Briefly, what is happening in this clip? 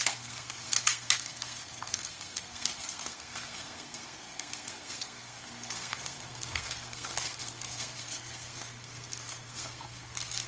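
Plastic parcel wrapping and packing tape being torn and crinkled open by hand.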